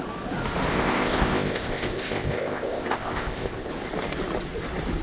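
Skis sliding over snow in a steady hiss, with wind noise on the microphone underneath.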